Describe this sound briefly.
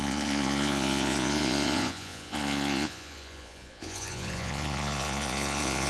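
John Deere tractor's diesel engine at high revs, working hard under load as it drives with its front wheels lifted.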